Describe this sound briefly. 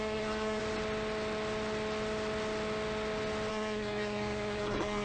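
Brushless outrunner motor (RCTimer 5010, 630KV, on a 4S LiPo) spinning the propeller of an FPV delta wing in flight, a steady whine heard from the onboard camera over wind hiss.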